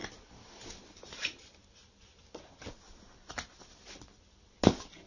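Paper insert card from the phone box being picked up and handled: soft rustles and a few light clicks, with one sharper knock about four and a half seconds in.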